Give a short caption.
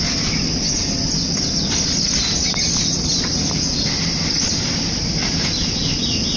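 Assorted birds chirping and calling over a steady high-pitched hiss.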